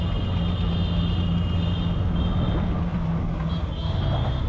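Riding inside a three-wheeled rickshaw through city traffic: a steady low hum of the running vehicle over road noise, with a thin high whine that comes and goes.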